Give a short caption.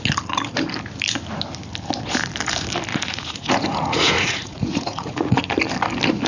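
Close-miked chewing and biting of a mouthful of rolled-up combination pizza: a dense, uneven run of short mouth clicks and smacks.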